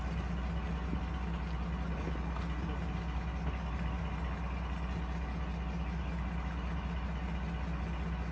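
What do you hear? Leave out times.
Diesel locomotive engine idling: a steady, unchanging low hum.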